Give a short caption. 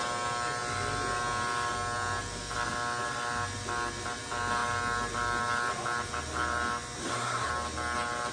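Handheld electric engraving pen buzzing as it cuts a name into a plate on a plaque.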